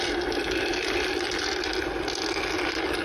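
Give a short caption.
Chulucanas cocoa beans rattling and scraping as the roaster's stirring arm sweeps them around the non-stick pan during a gentle roast: a steady, dense clatter of many small knocks.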